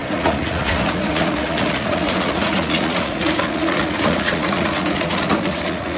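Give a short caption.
Industrial rotary paper shredder running under load, grinding a batch of paper documents in its cutters over a steady machine hum.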